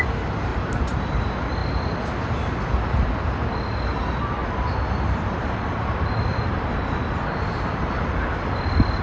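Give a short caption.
Outdoor city background noise: a steady low rumble.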